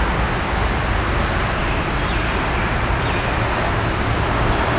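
Steady outdoor background noise: an even, low rush with no distinct events.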